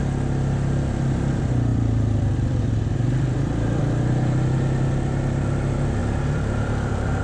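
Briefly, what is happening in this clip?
ATV engine running under way, its pitch rising and falling slowly as the throttle opens and eases off.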